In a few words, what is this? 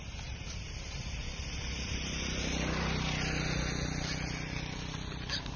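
ambient noise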